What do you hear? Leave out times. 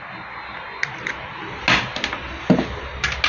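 Scattered sharp clicks and light knocks of a plastic watch security display stand and its small parts being handled and set down on a tabletop. There is a single click early.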